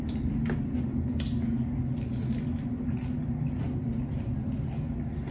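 Someone chewing a taco: soft wet mouth clicks and smacks, scattered a few to the second, over a steady low hum.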